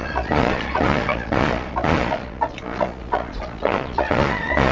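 A steady run of sharp knocks, a little over two a second, with a chicken clucking faintly near the end.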